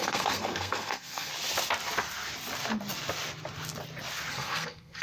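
A large sheet of brown paper rustling and crackling as it is laid down and smoothed flat by hand. It is loudest in the first two seconds, then softer, dying away near the end.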